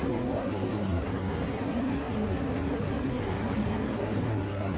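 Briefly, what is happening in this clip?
Steady, loud low rumbling noise with a faint hum and no voices; it does not change.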